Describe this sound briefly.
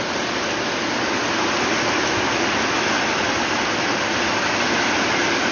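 Storm outside at night: a steady, unbroken rush of heavy rain.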